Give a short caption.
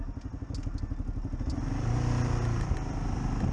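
Road and wind noise from a moving motorcycle.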